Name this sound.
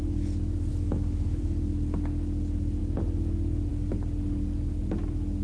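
footsteps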